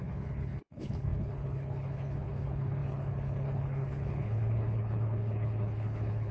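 Vehicle engine running steadily, a low hum heard from inside the vehicle, whose pitch steps down slightly about four and a half seconds in. The sound cuts out completely for a split second a little over half a second in.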